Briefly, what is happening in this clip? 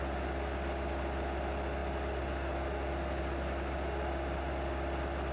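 1999 Bobcat 753 skid steer's four-cylinder Kubota diesel engine running steadily, with a steady engine hum throughout.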